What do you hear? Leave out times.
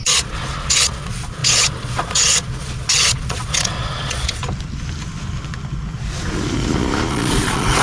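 Hands and tools working on radiator hoses under a car.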